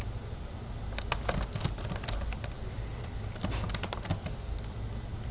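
Typing on a computer keyboard: keystrokes in short runs with brief pauses, over a low steady hum.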